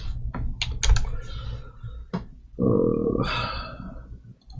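Computer keyboard typing: a quick run of key clicks over the first two seconds, then a brief low hum about three seconds in.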